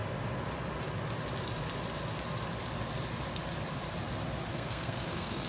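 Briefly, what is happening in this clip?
Rava- and rice-flour-coated fish shallow-frying in hot oil in a flat pan.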